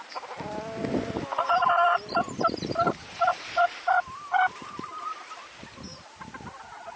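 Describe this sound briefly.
A flock of chickens clucking and calling while foraging on grass.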